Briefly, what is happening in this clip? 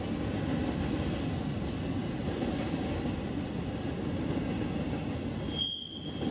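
Freight train of loaded covered hopper cars rolling steadily past, wheels clattering over the rails, with a couple of brief high wheel squeals.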